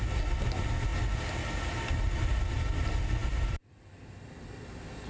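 Gas furnace main burner burning with a loud steady rumble, just lit by the pilot of a Honeywell intermittent-pilot spark ignition kit. About four seconds in it cuts off abruptly, leaving a much quieter steady hum.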